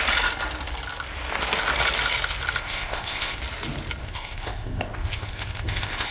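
Dry rolled oats being poured into a plastic blender jar: a dense, steady rattle of many small grains hitting the plastic.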